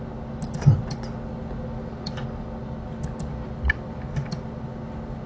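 Scattered clicks of a computer keyboard and mouse as hotkeys are pressed and the mouse is worked, over a faint steady hum.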